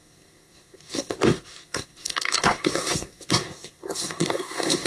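Thin paperback children's books being handled, starting about a second in: covers and pages rustle and slide against each other, with two sharp knocks in the first half.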